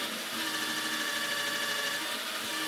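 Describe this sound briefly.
Cordless drill running steadily as it bores a pocket hole into a board through a Kreg pocket-hole jig.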